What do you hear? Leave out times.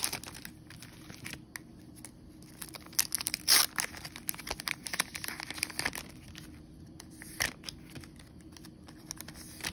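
A trading-card pack's wrapper being torn open and crinkled, in a run of sharp crackling rustles.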